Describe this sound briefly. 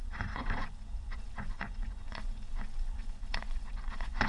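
Vehicle driving over a rough gravel road, heard from inside the cabin: a steady low rumble of tyres and body.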